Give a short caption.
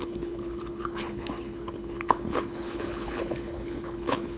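A person chewing a mouthful of lettuce-based taco salad: quiet, irregular crunches, with a steady low hum underneath.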